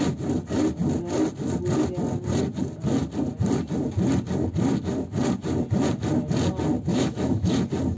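Bamboo rolling mat worked back and forth under gloved hands, its wooden slats rubbing and clattering in a quick, even rhythm of about four strokes a second as wet wool is rolled and felted into dreadlocks.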